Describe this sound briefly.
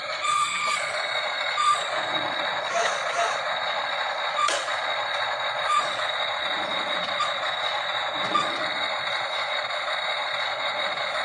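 Toy remote-control excavator working its boom and bucket: a steady buzzing whir from its small motors and speaker, broken by short beeps now and then and a couple of short rising tones.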